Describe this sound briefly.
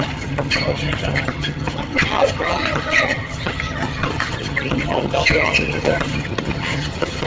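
Basketball dribbled on an outdoor asphalt court, bouncing again and again, with sneaker steps and scuffs of players moving around it.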